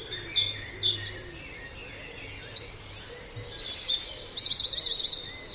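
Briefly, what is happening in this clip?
A recorded dawn chorus of several birds singing: chirps and repeated rapid high trills in bouts over a faint steady background.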